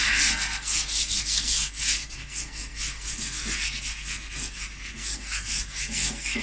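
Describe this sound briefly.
A pastel and charcoal stick scratching and rubbing across a stretched canvas in quick, repeated strokes.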